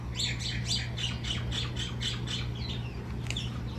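A bird calling in a quick run of about a dozen short notes, about five a second, lasting about two and a half seconds, over a steady low hum.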